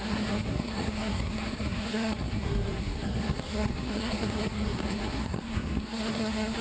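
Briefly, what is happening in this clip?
Hexacopter's six electric motors and propellers running in flight, heard up close from the onboard GoPro HD Hero: a steady multi-tone whirring hum over a rough low rush of air.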